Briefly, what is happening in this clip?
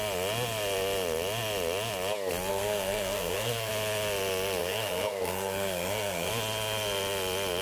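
STIHL 070 two-stroke chainsaw running at full throttle under load, ripping lengthwise through a coconut trunk. The engine note holds steady, wavering slightly in pitch as the chain bites.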